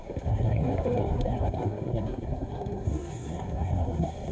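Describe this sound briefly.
A diver breathing through a scuba regulator, heard underwater and muffled. There is a short hiss on each inhale.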